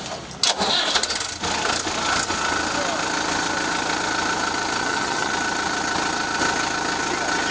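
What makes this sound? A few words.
tractor engine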